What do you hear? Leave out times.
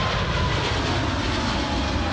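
Boeing 777's twin jet engines at take-off power as it climbs out overhead.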